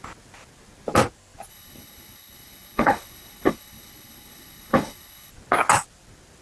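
Hands handling a stamp positioning platform and clear stamp: a series of light taps and knocks of plastic, about seven in all, the sharpest about a second in and a quick cluster near the end.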